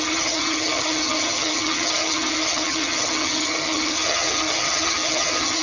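Cordless drill running steadily at constant speed, spinning a long rod while nichrome wire is wound onto it into a heating coil; an even motor whine with hiss.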